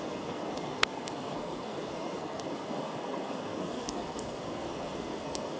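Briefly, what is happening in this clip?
Mountain river rushing past in a steady, even hiss.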